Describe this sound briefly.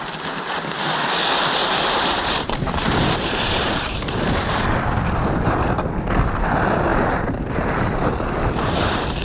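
Wind buffeting the microphone of a skier's body-worn camera, mixed with skis hissing and scraping over packed snow on a downhill run.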